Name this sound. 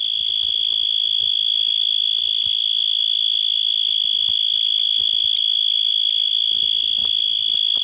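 insect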